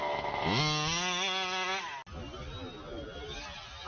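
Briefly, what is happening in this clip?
Losi MTXL 1/5-scale RC monster truck's modified Rovan 45cc two-stroke engine with a tuned pipe, revving hard, its pitch repeatedly rising and falling. The sound is cut into several short pieces, each ending abruptly.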